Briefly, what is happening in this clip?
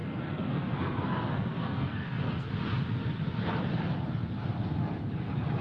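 Jet engines of a twin-engine Boeing 777 at takeoff power as it climbs out, a steady, loud, deep rumble with a faint whine above it.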